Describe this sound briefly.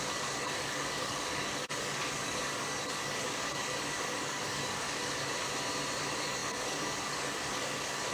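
Tilt-head stand mixer running steadily at high speed, its beater whipping butter and cold condensed milk into buttercream. A steady motor whir with a thin, high whine in it.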